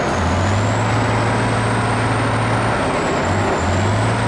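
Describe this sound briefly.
Turbo-diesel truck engine working hard, with a high turbo whistle over the engine note.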